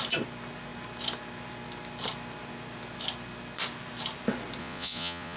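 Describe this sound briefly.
Scattered small metallic clicks and taps from hands working the steel parts of a partly reassembled Uberti-made Colt 1851 Navy cap-and-ball revolver.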